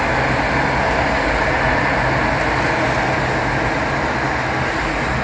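Steady road traffic: engines running and tyres hissing on a wet road, under a constant low hum.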